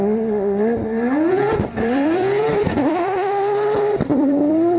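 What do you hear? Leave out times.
Off-road rally car engines revving hard at full throttle, the pitch climbing and dropping back again and again as the cars shift up through the gears on several passes.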